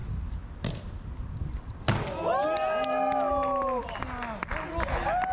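A hard thud about two seconds in as a freerunner lands a front flip dropped from four or five metres onto concrete, followed at once by onlookers' long, drawn-out shouts, which rise again near the end.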